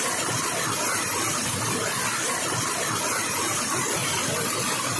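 Small waterfall rushing over rocks: a steady, even rush of falling water.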